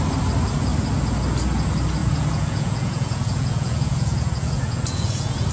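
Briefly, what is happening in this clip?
Outdoor background in the trees.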